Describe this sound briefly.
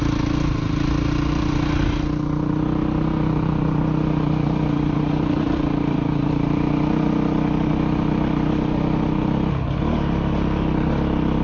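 Motorcycle engine running steadily under way, its note holding a nearly constant pitch.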